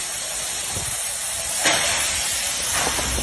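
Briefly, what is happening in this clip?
Swimming-pool water sloshing and splashing over the pool's edges as an earthquake shakes the building, a steady hissing wash of water noise.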